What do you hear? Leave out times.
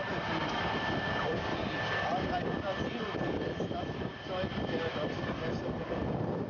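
Airbus A300 B2's turbofan engines running at taxi power: a steady rush of jet noise with a high, even engine whine over it.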